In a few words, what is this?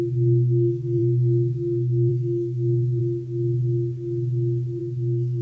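gong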